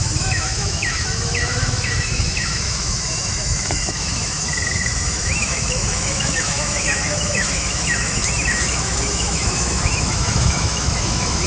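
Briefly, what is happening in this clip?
A steady high-pitched insect drone.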